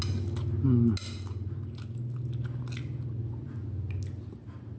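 A metal spoon clinks against a ceramic plate as rice is scooped up and eaten, over a steady low hum. About a second in comes a short voiced sound that falls in pitch, the loudest moment.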